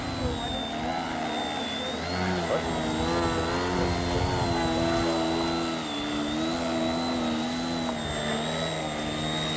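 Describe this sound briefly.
The small electric motor and propeller of a foam RC airplane buzzing in flight, with a high thin whine that rises and falls as the throttle changes, over a lower wavering hum.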